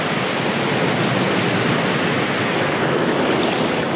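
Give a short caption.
Small waves washing onto a sandy beach.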